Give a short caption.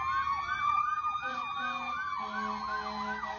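Several emergency-vehicle sirens sounding at once from passing fire engines and police vehicles: overlapping wails and a fast yelp, broken up by repeated air-horn blasts.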